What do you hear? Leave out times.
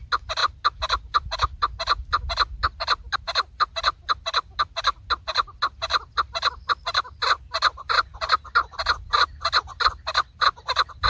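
Chukar partridge calling.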